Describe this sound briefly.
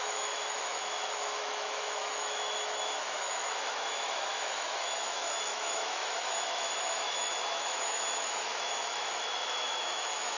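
A small electric motor runs steadily with a whirring hiss and a thin high whine, unchanging throughout.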